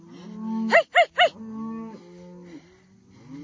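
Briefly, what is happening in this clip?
A herd of beef cows and calves mooing, many drawn-out calls overlapping one another.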